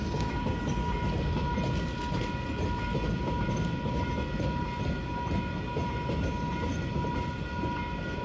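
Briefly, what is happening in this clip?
Freight train wagons rolling past at a level crossing: a steady rumble with scattered wheel clicks over the rail joints. Above it, the level crossing's warning bells ring as steady, pulsing high tones.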